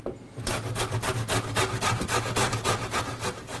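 Celeriac being grated on a stainless-steel box grater: quick, regular rasping strokes that start about half a second in.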